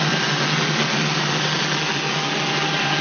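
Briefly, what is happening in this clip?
Homemade forced-air propane burner running steadily: an electric blower pushes air through a stainless steel combustion tube, giving a loud, even hiss of air and flame over a low steady hum. The flame is burning on its own with the spark plug unplugged.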